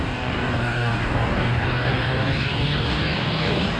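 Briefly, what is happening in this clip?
Motor engine running steadily, its pitch sweeping up and down several times.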